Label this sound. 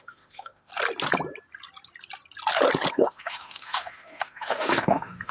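water splashing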